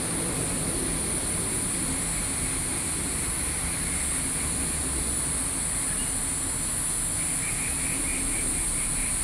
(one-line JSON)
{"title": "Sanxia, New Taipei City - Old abandoned house", "date": "2012-07-08 08:17:00", "latitude": "24.88", "longitude": "121.38", "altitude": "95", "timezone": "Asia/Taipei"}